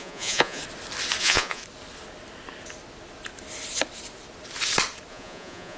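Magic: The Gathering trading cards being laid down one by one onto a plastic-covered table, with a few sharp card snaps and taps, the loudest about four and a half seconds in.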